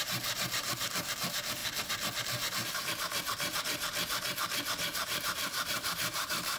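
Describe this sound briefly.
Hand wire brush scrubbing rust off a rusty switchblade blade and liner plate on a wooden board, in fast back-and-forth strokes.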